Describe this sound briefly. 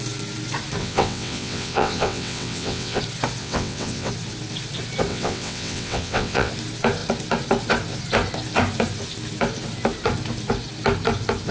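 Chorizo frying in oil in a nonstick pan, sizzling faintly, while a spatula chops and stirs it. Many sharp taps and scrapes of the spatula against the pan come throughout.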